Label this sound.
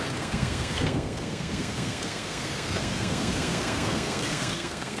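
wind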